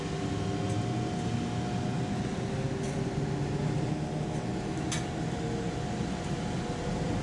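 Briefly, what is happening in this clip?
Automated airport people-mover tram running along its guideway, heard from inside the car.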